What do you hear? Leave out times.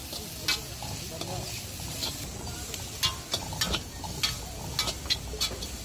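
Long metal spatula scraping and clanking against a large steel wok as hakka noodles and shredded vegetables are stir-fried, over a steady sizzle. The sharp clanks come irregularly, a dozen or so.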